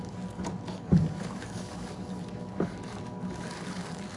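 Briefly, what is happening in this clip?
Plastic packing bag rustling and crinkling as it is lifted out of a cardboard box and set down, with a few light knocks.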